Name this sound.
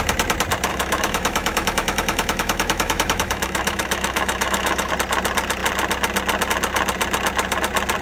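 diesel engine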